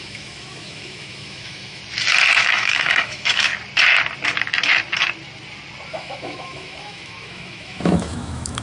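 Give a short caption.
Fried conch pieces tipped off a metal slotted skimmer onto a plastic plate.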